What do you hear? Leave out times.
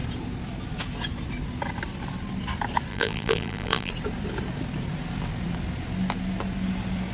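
Metal top cover plate of a finned fanless PC case being set onto the case by hand: light handling clicks.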